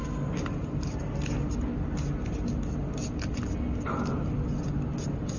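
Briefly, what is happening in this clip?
Paper being folded and creased by hand into a paper airplane: light crinkles and rustles.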